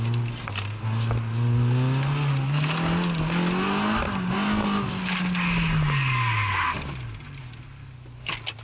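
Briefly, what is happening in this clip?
Citroën Saxo VTS's 1.6-litre 16-valve four-cylinder engine heard from inside the cabin, its pitch rising and falling with the throttle through a slalom run.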